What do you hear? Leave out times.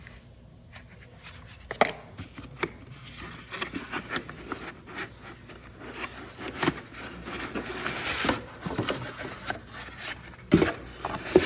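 Cardboard gift box and paper packaging being handled: rustling, rubbing and scraping, broken by several sharp taps and knocks of card against card.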